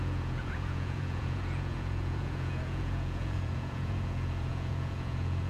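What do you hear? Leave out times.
Large farm tractor's diesel engine idling steadily, a constant low hum with no revving.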